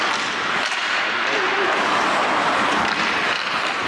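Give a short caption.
Ice hockey play on a rink: skates scraping and carving on the ice in a steady hiss.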